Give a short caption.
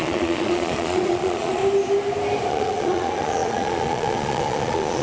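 Tokyo Metro 05 series electric train pulling out of the station: the whine of its traction motors rises steadily in pitch as it accelerates, over the running noise of the wheels on the rails.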